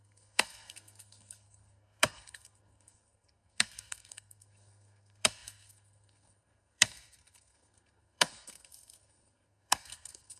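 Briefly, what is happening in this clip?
A heavy homemade splitting axe (the 'wood bullet') chopping into the trunk of a standing tree.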